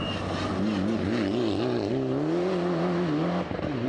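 Mitsubishi Lancer Evolution rally car's turbocharged four-cylinder engine driving past under changing throttle through a bend: the engine note wavers up and down, then rises and holds before dropping near the end as the car pulls away.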